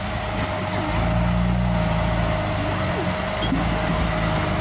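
Jeep's engine running at crawling speed as it climbs over rocks, pulling harder from about a second in. One sharp knock a little past the middle.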